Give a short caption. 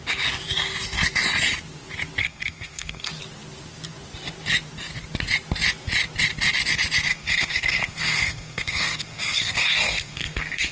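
Pressed eyeshadow being scraped and crumbled out of its compact with a plastic spatula.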